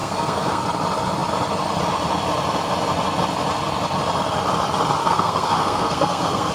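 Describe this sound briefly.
Used-oil burner running with a blue flame, giving a steady rushing noise.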